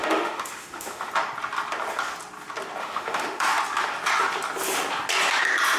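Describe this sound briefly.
Terriers nosing and pawing at hard plastic treat-puzzle toys on a tile floor: irregular clacks, knocks and scraping of the plastic pieces and boards, on and off.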